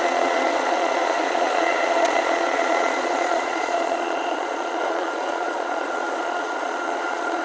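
Steady running noise of an E231 series electric commuter train heard from inside the carriage: an even rushing hiss with a few faint steady tones, easing off a little about halfway through.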